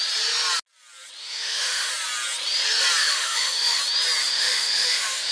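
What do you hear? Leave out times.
Angle grinder with an abrasive disc grinding the face of a steel cleaver blade forged from a leaf spring; the motor whine wavers up and down as the disc is worked across the steel.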